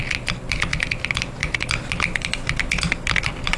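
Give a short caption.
Fast typing on a compact mechanical keyboard fitted with Honey Milk XDA-profile keycaps: a dense, continuous run of clacking keystrokes, broken by a few brief pauses.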